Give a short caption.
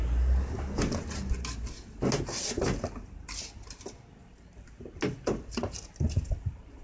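Kitten pouncing at a toy mouse on a string against a wooden door: quick flurries of knocks and taps as its paws strike the door and land on the floor, several times over.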